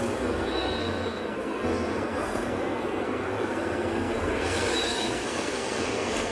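Steady running noise inside a city bus under way: engine and road noise, with more hiss in the upper range from about four and a half seconds in.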